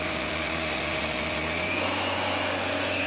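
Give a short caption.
Dyson DC24 upright vacuum cleaner running with its brush bar engaged for carpet: a steady motor whine.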